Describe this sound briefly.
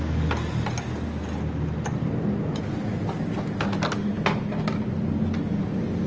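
Clicks and light rattles from a screwdriver working loose the fasteners of a motorcycle's plastic front cover, with the cover being handled and lifted.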